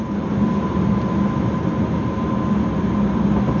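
Steady low rumble of road and engine noise inside a moving car's cabin, with a faint steady whine over it.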